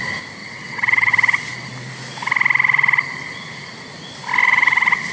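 A tree frog calling: a brief call, then three fast pulsed, rattling croaks, each well under a second long, with pauses of about a second between them.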